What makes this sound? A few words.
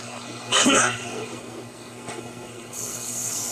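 airbrush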